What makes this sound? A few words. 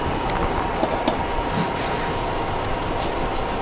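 clicking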